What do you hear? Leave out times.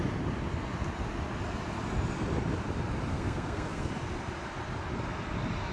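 Airbus A319 airliner's jet engines running as it rolls along the runway after landing: a steady rushing jet noise.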